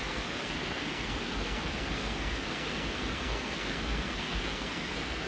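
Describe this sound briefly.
Water pouring over a low concrete canal dam in a thin sheet down its sloped face and splashing into the pool below: a steady, even rush.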